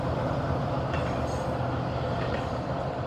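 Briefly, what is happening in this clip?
Norfolk Southern freight train passing: a steady low rumble of diesel locomotives and rolling double-stack container cars, slowly fading.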